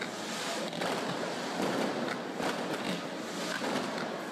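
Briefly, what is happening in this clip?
Ground fireworks, fountains and gerbs spraying sparks, hissing and crackling continuously with rapid pops.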